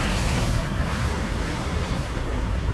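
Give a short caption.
Busy road traffic of cars and motorcycles: a steady rumble of engines and tyres.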